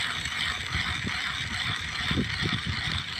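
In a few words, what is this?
ice auger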